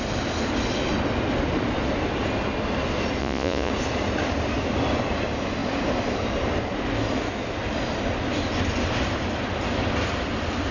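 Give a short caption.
CSX double-stack container train's cars rolling past, a steady rumble and clatter of steel wheels on the rails.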